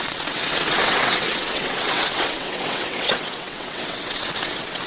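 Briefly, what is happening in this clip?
Rain falling.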